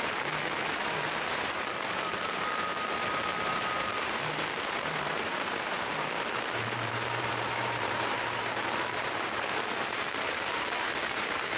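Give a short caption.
Steady rain falling in a village.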